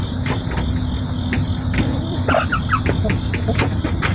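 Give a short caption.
Backyard hens: a steady run of irregular sharp taps from hens pecking.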